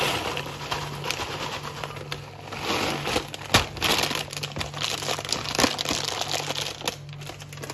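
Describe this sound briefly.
A plastic cereal bag crinkling and rustling as cereal is poured into a ceramic bowl, with a clatter of small pieces landing.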